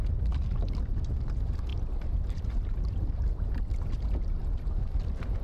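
Steady low rumble of wind and water around a small outrigger canoe, with scattered light splashes and ticks as a wet gill net is hauled over the side into the boat.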